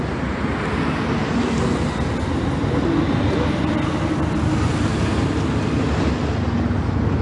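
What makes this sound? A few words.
locomotive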